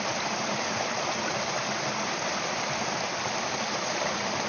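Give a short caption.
Small stream splashing over mossy rocks in little cascades, a steady rush of water.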